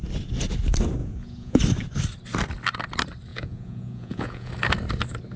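Irregular clicks, knocks and scrapes of metal carburetor bodies and linkage being handled and pushed together on a wooden bench as a motorcycle carburetor bank is reassembled, over a steady low hum.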